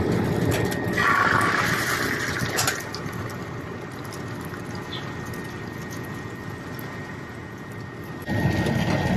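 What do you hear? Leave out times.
Egg mixture sizzling in a rectangular tamagoyaki pan.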